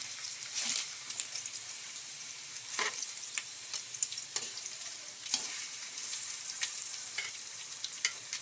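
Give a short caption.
Pork tocino sizzling in oil in an aluminium wok, already cooked through, with a steady high hiss.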